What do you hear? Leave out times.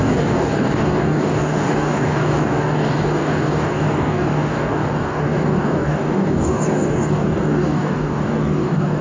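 A steady low hum under even background noise, with a few brief high chirps.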